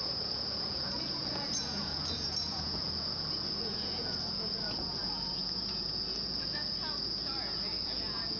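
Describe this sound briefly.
Steady, high-pitched chorus of night insects, unbroken throughout.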